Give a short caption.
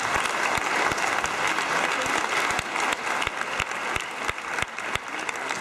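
Audience applauding, with single sharp claps standing out.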